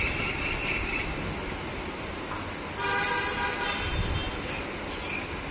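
Insects chirping in a steady, regular high pulse over a soft outdoor hiss during a light drizzle. A brief pitched call sounds about three seconds in.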